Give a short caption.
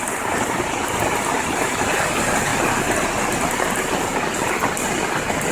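Steady rush of water in a flooded street during heavy rain: floodwater flowing and rain falling, an even, unbroken noise.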